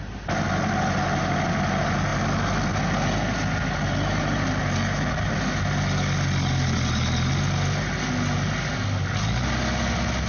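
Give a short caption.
Crawler bulldozer's diesel engine running close by, its pitch rising and falling again and again as the revs change.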